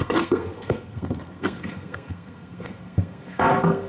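Cardboard packaging being handled: a few sharp knocks and scrapes in the first second as a boxed MacBook Air is lifted out of a cardboard shipping box, then lighter rustling and ticks. A short voice-like sound comes near the end.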